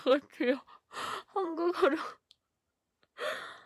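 A young woman giggling in several short bursts, with breathy gasps of laughter, her hand over her mouth.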